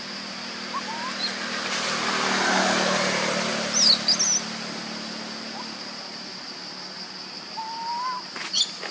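Outdoor ambience: a steady high insect drone, with a rushing noise that swells and fades, peaking about two and a half seconds in. Birds give a few short high chirps about three and a half seconds in and a brief rising whistle near the end.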